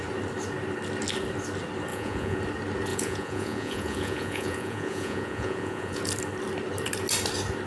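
Steady low hum with a few faint scattered clicks. About seven seconds in comes a sharper click as a metal spoon touches the ceramic plate of rice.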